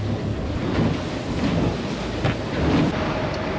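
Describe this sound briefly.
Honda outboard motor running as the boat cruises, with water splashing against the hull and wind buffeting the microphone.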